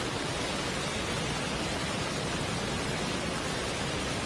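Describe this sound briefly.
Floodwater pouring over a fall and churning below: a steady, dense rushing noise that does not change.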